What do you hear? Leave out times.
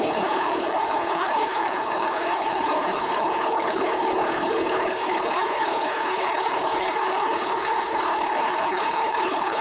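1970 International Harvester pickup's engine running hard under load at a fairly steady pitch, its buried tyres churning through deep bog mud.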